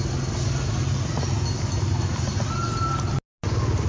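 Steady low rumble of an engine running at idle, cut off completely for a moment about three and a half seconds in.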